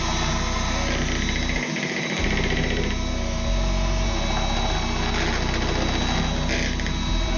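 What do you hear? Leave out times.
Electric hand mixer running steadily, its beaters whisking a pale mixture in a plastic bowl.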